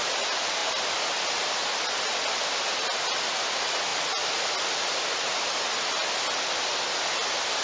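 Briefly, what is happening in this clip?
Steady rush of a shallow river flowing over rocks and riffles, an even hiss with no breaks.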